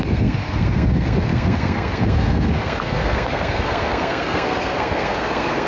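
Wind buffeting the phone's microphone, a heavy low rumble for about the first three seconds, then a steady even hiss.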